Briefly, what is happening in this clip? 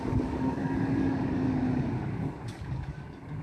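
Diesel engine of a Mack LEU garbage truck running at raised revs to drive the hydraulics of its Heil Curotto-Can arm as it dumps and cycles.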